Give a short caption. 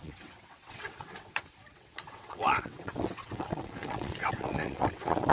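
A gill net being hauled by hand over the side of a boat on a windy river, with wind buffeting the microphone throughout.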